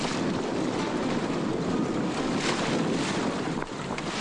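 Steady rush of water splashing along the bow of a small sailing canoe as it pushes through choppy waves, with wind buffeting the microphone.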